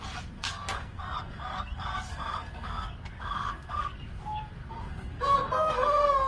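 Penned chickens clucking in short repeated calls, then a rooster crows about five seconds in: one long, loud call that holds a steady pitch to the end.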